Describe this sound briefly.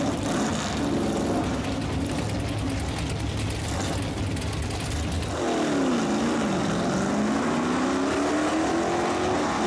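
Vintage gasser drag cars running at full throttle down a drag strip, the engine pitch climbing and stepping through gear changes.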